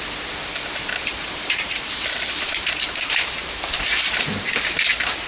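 Tibetan mastiff puppies' claws tapping and pattering irregularly on a wooden floor as they scamper about, in quick clusters of clicks that are busiest in the middle.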